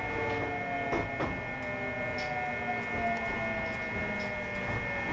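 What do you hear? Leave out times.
JR West 521 series electric train with a Toshiba IGBT VVVF inverter, heard from inside the car as it slows: the motor and inverter whine falls steadily in pitch under braking, over steady high inverter tones and the click of rail joints.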